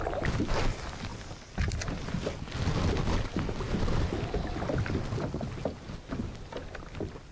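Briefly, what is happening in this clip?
Water sloshing and lapping against a kayak hull, with scattered knocks and clicks from the fishing rod and reel being handled.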